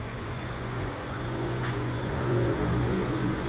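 A motor or engine running with a steady low hum that grows a little louder past the middle.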